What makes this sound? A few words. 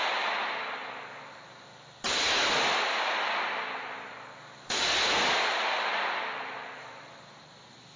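revolver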